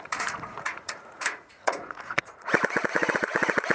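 Airsoft rifle firing a long full-auto burst, about fourteen shots a second, starting about two and a half seconds in. Before it come scattered single sharp cracks of shots and impacts.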